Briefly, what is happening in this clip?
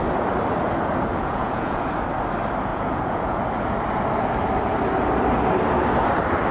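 Motorway traffic.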